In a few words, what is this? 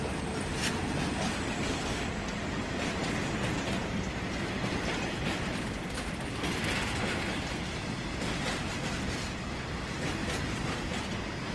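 freight train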